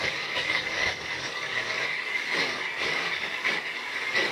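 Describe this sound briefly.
A few light knocks.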